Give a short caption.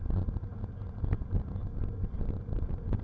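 Low wind buffeting and rumble on a bike-mounted camera's microphone while a mountain bike rides a dirt path, mixed with tyre-on-trail and bike rattle.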